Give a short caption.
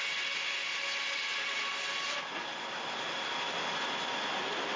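Circle-saw overhead sawmill running.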